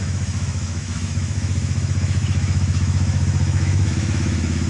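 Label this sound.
engine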